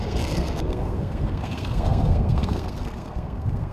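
Wind rumbling on the microphone over water lapping against shore rocks, with a couple of short hissing rustles in the first two seconds.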